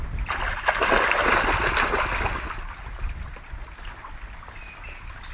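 A Labrador–Belgian Shepherd mix dog wading and splashing through a shallow stream, loudest about a half to two and a half seconds in. The shallow water trickles steadily underneath.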